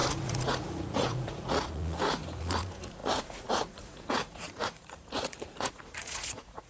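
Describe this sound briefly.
Close-up chewing of crispy fried chicken.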